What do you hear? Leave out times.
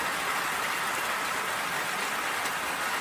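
Steady rain falling, an even hiss of many drops.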